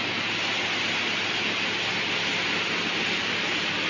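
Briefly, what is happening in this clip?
Industrial vegetable washing machine running: water churning and splashing in its frothing wash tank, a loud, steady rushing noise over a low, steady machine hum.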